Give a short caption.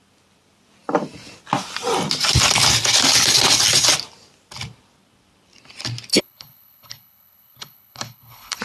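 A small brush scrubbed over laptop RAM modules to clean them: bursts of quick, scratchy brushing strokes that stop and start, with two longer, louder spells of brushing.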